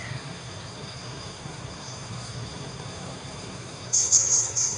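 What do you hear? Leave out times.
Steady high-pitched insect chirring.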